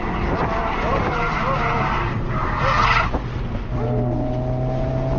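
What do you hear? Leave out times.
Mazda MX-5 NC's four-cylinder engine running at steady revs on track, heard from the open-top cabin with wind noise.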